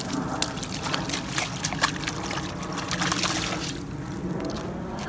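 Steady wind rumble on the microphone, with water sloshing at the edge of a pond and scattered light clicks and rustles.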